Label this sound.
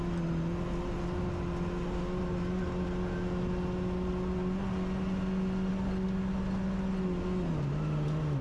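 car engine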